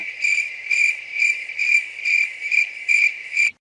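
An insect trilling: a steady high-pitched trill that swells in even pulses two to three times a second, after a brief pitched sound at the very start, and cuts off suddenly near the end.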